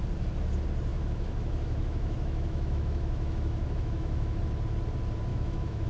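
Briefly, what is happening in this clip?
Car engine idling while stopped, a steady low rumble heard from inside the car, with a faint steady high tone over it.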